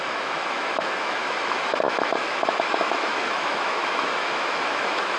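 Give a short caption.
Steady hiss of flowing river water.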